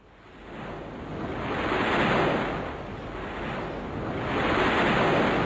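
Rushing noise with no pitch, like surf or strong wind. It fades in from silence and swells and ebbs in slow waves, loudest about two seconds in and again past the middle. A sharp knock comes just at the end.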